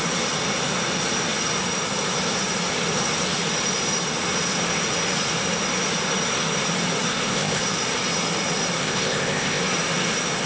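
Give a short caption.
Jet engines of KAI T-50B trainers running at idle: a constant turbine whine with a steady high tone over a rushing noise, unchanging throughout.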